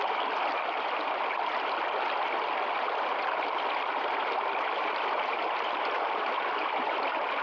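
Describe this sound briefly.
Small shallow stream flowing over rocks: a steady, even rush of running water.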